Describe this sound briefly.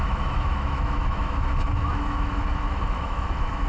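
A steady, low mechanical drone with a constant hum running through it, and one short hiss late on.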